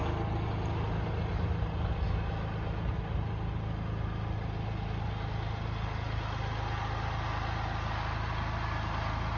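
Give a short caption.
Kubota L3901 compact tractor's three-cylinder diesel engine running steadily while the tractor moves the log splitter on its receiver hitch.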